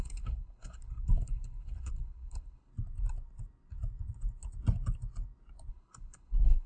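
Typing on a computer keyboard: an uneven run of quick key clicks that stops near the end.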